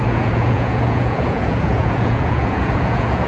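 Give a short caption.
City street traffic noise.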